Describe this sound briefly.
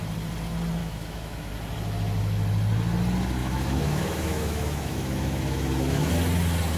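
2018 Mahindra Roxor's 2.5-litre turbodiesel engine running as it pulls through deep sandy ruts.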